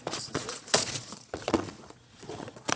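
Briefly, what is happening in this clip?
Sealed cardboard box of trading cards being torn open by hand: a run of short, irregular tearing and rustling noises.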